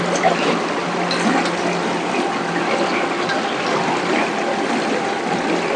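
Steady trickling and swishing of water as sediment is washed in a gold pan, the repeated washing that carries off the light material so the fine heavy particles stay at the bottom of the pan.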